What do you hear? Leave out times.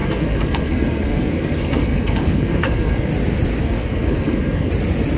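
Steady hiss of background noise.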